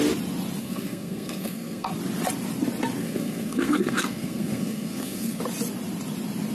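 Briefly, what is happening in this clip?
Rustling through grass and undergrowth.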